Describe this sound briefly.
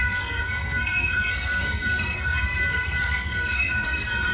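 Railroad grade-crossing warning bell ringing in rapid, evenly spaced dings, over a low steady rumble.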